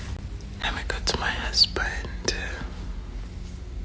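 Soft whispered speech from about a second in until near three seconds, with a few small clicks among it and a faint steady hum underneath.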